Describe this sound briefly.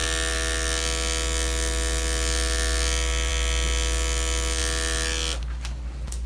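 Electric dog clipper fitted with a #40 blade buzzing steadily as it trims hair from a dog's paw pads.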